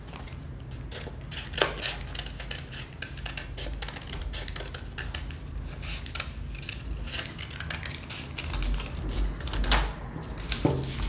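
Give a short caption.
Scissors snipping through folded paper, a long run of small cuts with a few sharper clicks between them.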